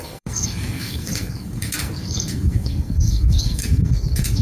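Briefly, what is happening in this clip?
Small birds chirping in short, scattered calls.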